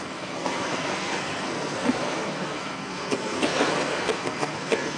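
Surf and wind hiss steadily. About three seconds in, a ukulele starts being strummed in short, sharp strokes, roughly two a second.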